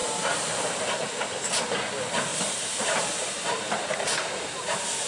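GWR 5700-class pannier tank steam locomotive hissing steam steadily as it moves slowly forward, with a few short sharp clicks through it.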